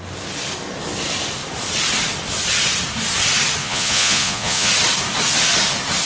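Steam locomotive on the move, its exhaust chuffing in even beats about twice a second over a steady rushing noise; the sound cuts in abruptly at the start.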